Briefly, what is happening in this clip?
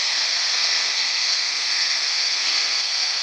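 Boeing 757 twin turbofan engines whining at taxi power.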